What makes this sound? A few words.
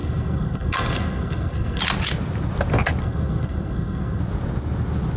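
car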